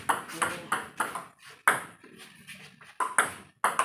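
Table tennis ball clicking off the paddles and the table in a quick rally, about three hits a second. It goes quiet for about a second midway, then the clicks pick up again.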